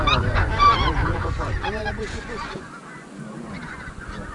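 A flock of wild geese honking overhead, many calls overlapping. The calling is loudest at first, fades over the next few seconds and picks up again near the end.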